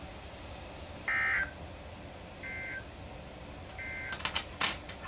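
Weather radio sounding the three short warbling data bursts of an Emergency Alert System end-of-message code, about a second and a half apart, the first the loudest; this marks the end of the warning broadcast. A quick cluster of sharp clicks follows near the end.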